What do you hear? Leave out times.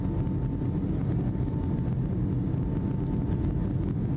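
Steady cabin noise of a jet airliner in cruise, the deep rumble of engines and rushing air heard from a window seat over the wing, with a faint wavering whine above it.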